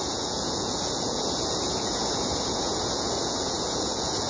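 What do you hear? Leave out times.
Steady rushing of river water around a person wading in the shallows.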